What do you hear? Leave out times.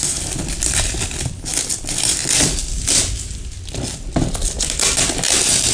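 Clear plastic shrink wrap being torn and peeled off a cardboard firecracker box, crinkling in irregular bursts.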